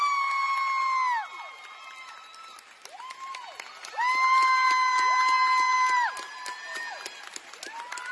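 Spectators cheering and clapping as a gymnastics routine ends: a spectator close by gives two long, high, steady shouts, one right at the start and one about three and a half seconds in, over quick hand claps and shorter calls from the crowd.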